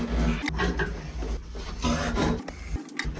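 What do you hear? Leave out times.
Handling noise of plumbing work: gloved hands rubbing and knocking a braided steel flexible hose and metal fittings, with irregular scraping and a few sharp clicks and knocks.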